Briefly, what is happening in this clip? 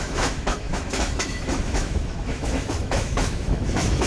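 Green Line Express passenger coaches rolling along the track, the wheels clattering over rail joints and points in an irregular click-clack over a steady rumble, heard through an open door of the rear coach.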